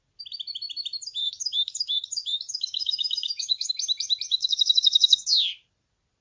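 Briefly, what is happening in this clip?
Goldfinch hybrid (mule) singing.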